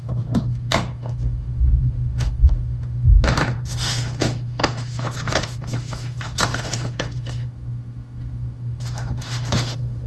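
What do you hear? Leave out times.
Paper and cardboard packaging of an iPhone box being handled: soft rustling, the paper band on a USB-C to Lightning cable being torn off, and a few sharp taps as pieces are set on the table. A faint steady low hum runs underneath.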